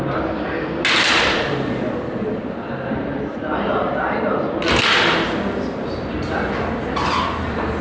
Im Eingangsbereich des Museums Folkwang. Der Klang zweier großer Doppeltüren aus Glas und Metall beim Öffnen und Schliessen durch die Besucher.
At the entry of the museum Folkwang. The sound of two double doors out of glas and metal. The sound of the opening and closing by the museum visitors.
Projekt - Stadtklang//: Hörorte - topographic field recordings and social ambiences